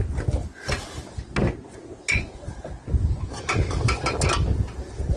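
Scattered light knocks and clinks of work on a slate roof from an aluminium ladder, with one sharp, ringing clink a little over two seconds in.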